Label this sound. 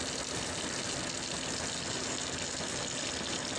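faucet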